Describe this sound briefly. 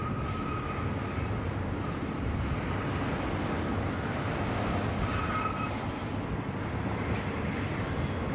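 A BNSF freight train rolling past at close range, its wheels running with a steady rumble. Wheel flanges squeal on the curving canyon track: a high squeal comes and goes repeatedly, with a few brief sharper squeals above it.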